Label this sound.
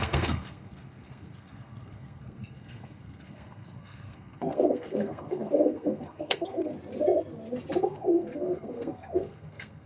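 pigeon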